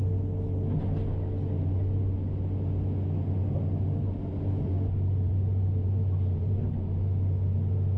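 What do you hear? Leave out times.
John Deere excavator's diesel engine running steadily under load, heard from the cab, with hydraulic tones that shift as the boom and bucket work. A few short knocks from the bucket handling mud and sticks stand out over the engine.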